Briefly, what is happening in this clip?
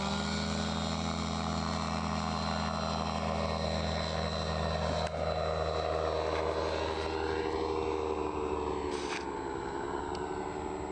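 Ultralight trike's Rotax engine driving its pusher propeller.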